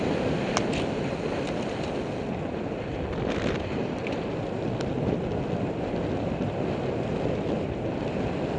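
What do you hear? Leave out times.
Wind rushing over a bicycle-mounted camera's microphone, along with road noise from a road bike riding at speed: a steady rushing noise with a few sharp clicks.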